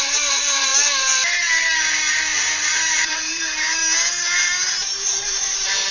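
Handheld Dremel rotary tool grinding out the edge of a hole in a steel vehicle frame: a steady high whine with a gritty hiss, its pitch stepping up slightly a couple of times as the bit works the metal.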